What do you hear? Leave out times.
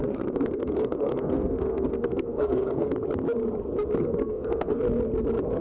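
Rushing underground stream making a steady, loud roar that echoes in the cave, with scattered small clicks and knocks over it.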